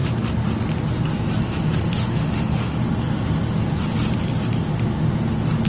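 Paintbrush mixing paint on a palette to blend orange: faint, soft scratching over a steady low hum of room noise.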